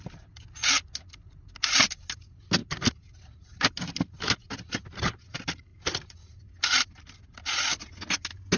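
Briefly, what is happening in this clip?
Irregular metallic clinks, clatter and scraping as computer slot cards are stripped: steel mounting brackets, screws and hand tools handled and dropped on a wooden workbench. A low steady hum runs underneath.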